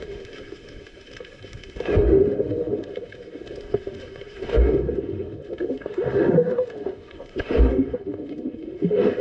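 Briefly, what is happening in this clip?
Muffled water sloshing and bubbling around a camera held at and below the sea surface, with irregular knocks and thumps from handling and swimming strokes.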